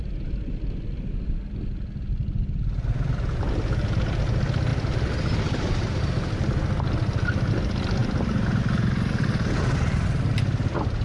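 Aprilia SR 150 scooter's single-cylinder engine running with a steady low drone while riding over a dirt track. About two and a half seconds in, a broad rushing noise of wind and tyres comes in and stays.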